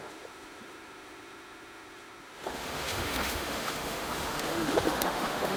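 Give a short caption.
Canoe paddling.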